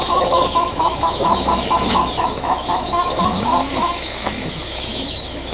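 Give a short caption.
Domestic pigeons cooing faintly.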